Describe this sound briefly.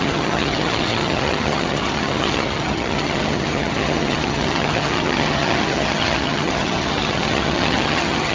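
Diesel-electric freight train running past: a steady rumble of the locomotives with wheel and rail noise from the wagons.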